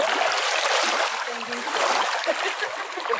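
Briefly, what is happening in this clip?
Small waves lapping and splashing at a rocky shoreline.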